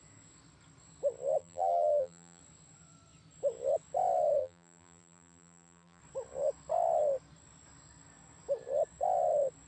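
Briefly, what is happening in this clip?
Spotted dove cooing.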